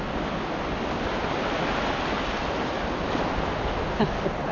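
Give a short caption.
Rough Atlantic surf breaking and washing up the beach.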